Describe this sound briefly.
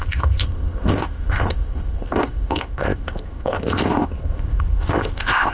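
A person slurping and chewing noodles up close: repeated short, loud slurps of noodles, with wet chewing between them. A steady low hum runs underneath.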